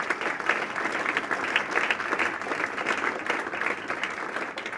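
Audience applauding: many hands clapping in a dense, steady patter that thins out slightly near the end.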